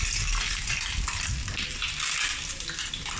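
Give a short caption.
Hot oil sizzling and crackling steadily around a threadfin fish fillet pan-frying in a nonstick pan.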